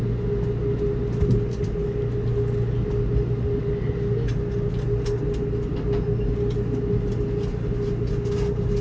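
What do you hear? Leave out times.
Amtrak Cascades passenger train running, heard from on board: a steady rumble with a constant hum and scattered light clicks and rattles.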